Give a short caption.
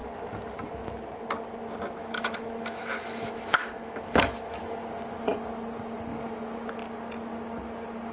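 Small screws, a small screwdriver and metal parts being handled on an aluminium guide-track rail: scattered light clicks and taps.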